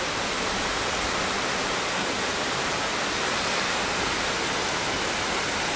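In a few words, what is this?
waterfall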